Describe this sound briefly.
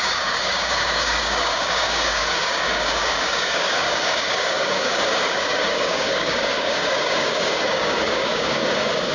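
Bombardier Dash 8-100 twin turboprop landing and rolling out, its engines and propellers running with a steady low hum.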